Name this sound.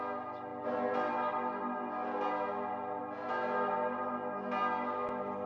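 church bell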